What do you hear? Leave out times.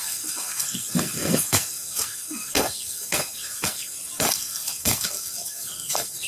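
Machete chopping into a coconut's fibrous husk.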